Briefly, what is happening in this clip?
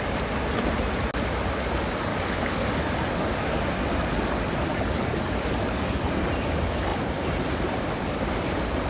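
A creek running fast, a steady rush of water.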